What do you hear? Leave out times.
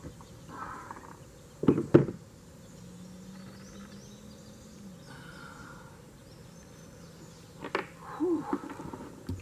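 Irregular knocks and thumps on and against a kayak as a big channel catfish is handled on the line.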